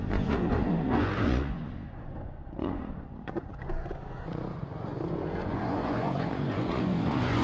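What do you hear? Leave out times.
Skateboard wheels rolling and scraping on a concrete bowl and pipe, rising and falling in surges, with a few sharp knocks.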